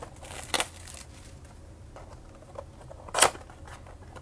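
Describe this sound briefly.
Plastic shrink-wrap crinkling and tearing as a sealed blaster box of trading cards is unwrapped, with the cardboard box being opened and handled. It comes as a string of short, irregular crackles and snaps.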